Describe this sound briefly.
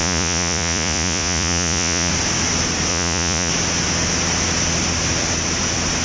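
Van's RV-10 light aircraft in flight: the steady drone of its piston engine and propeller, with a constant rush of airflow over it. The hum and the hiss stay even and unchanging.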